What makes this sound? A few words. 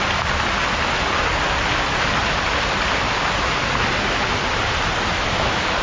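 airplane cabin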